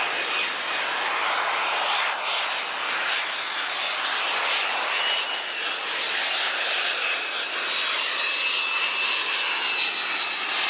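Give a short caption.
Boeing T-43 Bobcat (military 737-200) with its twin Pratt & Whitney JT8D turbofans flying low on landing approach: a steady jet roar with a high whine.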